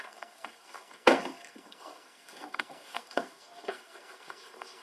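Clothes iron being handled and pushed over fabric on a wooden tabletop: a sharp knock about a second in, then a few lighter knocks and soft rustling of fabric.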